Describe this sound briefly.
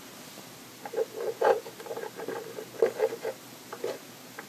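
Handling noise: irregular light taps, clicks and rustles of hookup wires, a small breadboard and a stepper motor's sheet-metal bracket being handled on a wooden table, coming in two clusters with one sharper tick among them.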